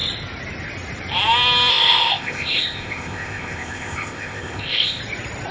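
A goat bleats once, a wavering call of about a second, about a second in. Short bird chirps come every couple of seconds over steady low background noise.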